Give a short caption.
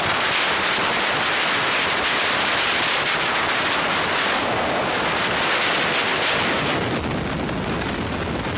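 Freefall wind rushing over the camera microphone: a steady, loud rush of noise.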